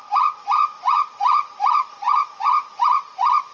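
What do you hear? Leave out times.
Uru call lure (pio) imitating a spot-winged wood-quail.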